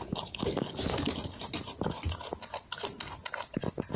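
A small furry pet nibbling Chinese cabbage: quick, crisp crunching clicks.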